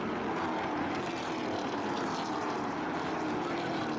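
Race pickup trucks' engines running together on the oval track, a steady, loud drone of several engines whose pitch drifts slowly up and down.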